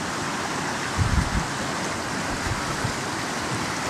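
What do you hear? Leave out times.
Whitewater rapids of a small river running high, a steady rushing of the current.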